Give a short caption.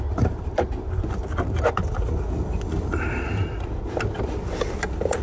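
Irregular small clicks, taps and scrapes of a small screwdriver and pliers working at the plastic clip of a car radio's quad-lock wiring connector in a cramped space behind the dash.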